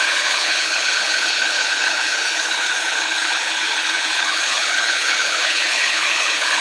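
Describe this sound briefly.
A blow dryer switched on and running steadily, blowing wet acrylic paint across a canvas.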